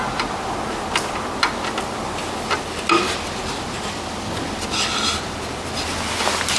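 A hand fumbling a plastic oil hose into a filler hole on the underside of a car: light rubbing and scattered small clicks, with one sharper knock about two and a half seconds in, over a low steady hum.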